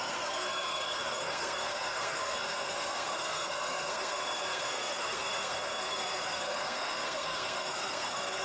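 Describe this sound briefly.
Handheld electric air pump running steadily while inflating the base of an inflatable chair through its nozzle.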